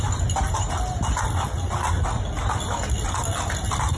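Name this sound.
horse hooves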